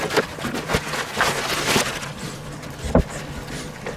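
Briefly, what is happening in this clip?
Wet squelching of a gloved hand kneading meat chunks through a thick yogurt marinade in a stainless steel bowl, with scattered sharp clicks and knocks of handling.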